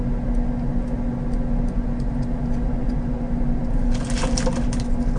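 Gloved hands pressing soap pieces into soft soap batter: soft squishy handling noises and small clicks, with a brief rustle about four seconds in, over a steady low hum.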